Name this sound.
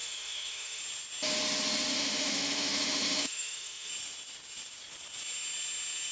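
bandsaw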